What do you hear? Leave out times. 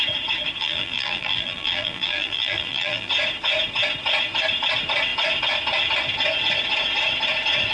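Garden-railway diesel locomotive's engine running with a fast, even rattle.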